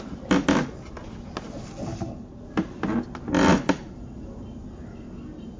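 Handling noise: a few short scraping, rubbing sounds, the loudest about three and a half seconds in, as a soldering iron is brought to a wire and LED held in needle-nose pliers.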